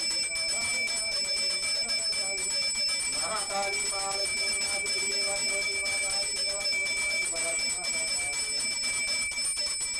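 A puja handbell (ghanti) rung continuously and rapidly, its high ringing tones steady throughout, over a voice chanting in long, held notes.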